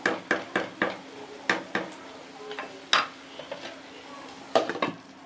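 Wooden spatula knocking and scraping against a nonstick kadai while stirring thick masala gravy, a series of sharp knocks; about four and a half seconds in, a quick cluster of clatters as a glass lid is set on the pan.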